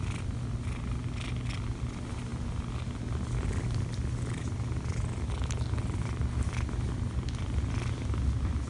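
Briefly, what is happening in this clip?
Young ginger kittens purring steadily while being stroked, a low even rumble.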